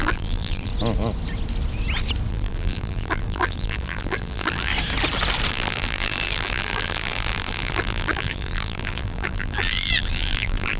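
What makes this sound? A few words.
coot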